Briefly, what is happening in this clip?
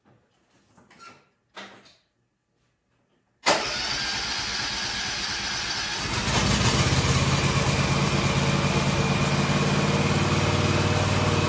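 John Deere X580 garden tractor's Kawasaki V-twin engine being started.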